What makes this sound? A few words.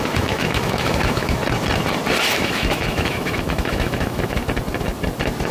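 rubbing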